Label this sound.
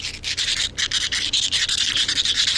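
spice grinder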